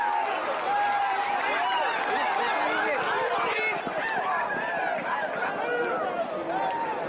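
Crowd of spectators shouting and cheering during a horse race, many voices overlapping without a break.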